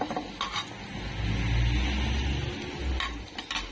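Cumin seeds sizzling in hot oil in a steel kadhai as they roast for a tempering. A metal slotted spoon stirs them, clinking sharply against the pan twice, with a couple of lighter taps near the end. A low rumble runs underneath.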